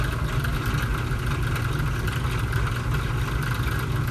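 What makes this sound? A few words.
aquarium filter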